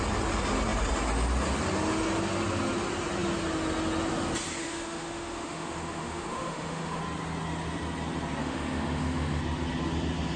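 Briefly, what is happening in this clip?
GWR diesel multiple units at a platform.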